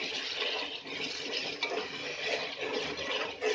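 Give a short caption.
Metal ladle stirring and scraping softened tomato-onion masala around a metal pot.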